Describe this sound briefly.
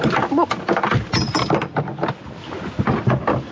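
A run of knocks, clinks and clatters from things being handled on a sailboat's deck as a swimmer hands up a recovered drone and climbs back aboard.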